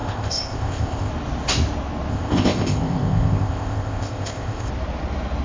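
Running passenger train heard from inside the car: a steady low rumble, with sharp knocks and rattles of the car about two seconds and two and a half seconds in, the second one the loudest.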